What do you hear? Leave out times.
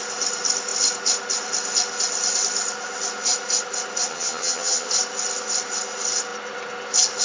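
Metal lathe running while a cutting tool turns down a phosphor bronze bar: a steady machine hum with a fast, irregular ticking from the cut.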